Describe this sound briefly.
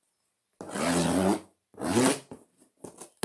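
A cardboard shipping box being torn open: two long tearing rips.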